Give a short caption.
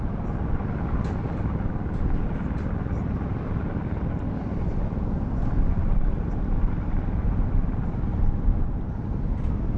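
Low, steady rumble of a river cruise ship's diesel engines as the motor ship moves along, with a noisy wash above it.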